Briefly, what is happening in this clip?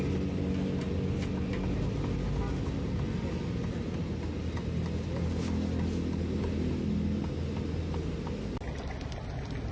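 Street traffic: motorbike and car engines running close by in a steady low hum, with a few faint knocks.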